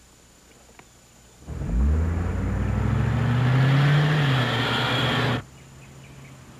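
Cadillac convertible's V8 engine accelerating as the car drives off past, loud, its pitch rising and then falling. The sound starts about two seconds in and cuts off suddenly near six seconds, leaving a fainter steady engine hum.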